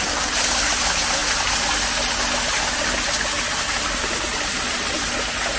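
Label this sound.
running water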